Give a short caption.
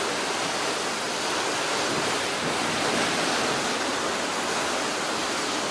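Heavy surf from a rough, wind-driven sea breaking and washing over a stone seafront promenade.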